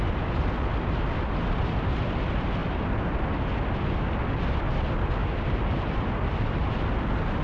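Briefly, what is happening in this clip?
Wind buffeting a microphone on a moving bicycle: a loud, steady rushing noise with a heavy low rumble that masks everything else.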